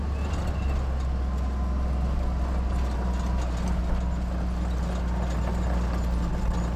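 Utility vehicle's engine and drivetrain running as it drives over a rough grass track, heard from inside the open cab: a steady low drone with road noise, starting abruptly.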